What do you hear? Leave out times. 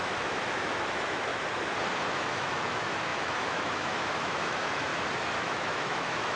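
River rapids: high water rushing and churning over rocks, a steady, even rush of whitewater.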